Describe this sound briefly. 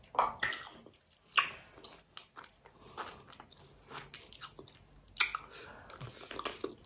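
A person chewing and biting spicy sauced chicken feet close to the microphone.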